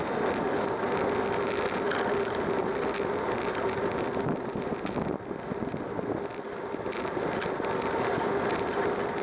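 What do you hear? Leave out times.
Steady rolling noise of a bicycle ridden on pavement, picked up by a camera mounted on the bike: a continuous rumble with a constant hum and scattered clicks and rattles.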